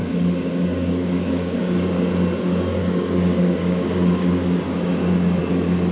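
A motor running steadily with a low hum that wavers slightly in level.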